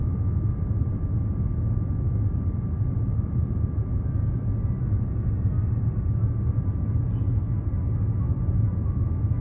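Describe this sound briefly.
Airliner cabin noise in flight, heard at a window seat on the descent towards landing: a steady low rumble of engines and airflow, with a thin steady tone above it.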